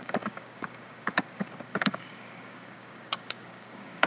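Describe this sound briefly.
Computer keyboard keys typed in an irregular run of quick clicks.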